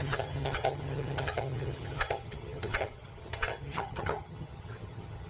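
Kick-start mechanism on a Honda Activa's removed transmission cover worked back and forth by hand, its lever, shaft and ratchet giving quick runs of metallic clicks and rattles that thin out near the end. A low hum underneath stops about one and a half seconds in.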